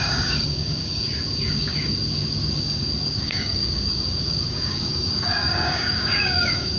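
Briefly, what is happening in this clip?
Outdoor ambience.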